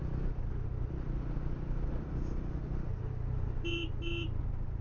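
TVS Ronin's single-cylinder engine running steadily under wind rush while riding, with two short horn beeps about three and a half seconds in.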